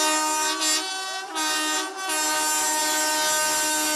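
An approaching electric locomotive sounds its horn in one long blast, with a brief break about two seconds in.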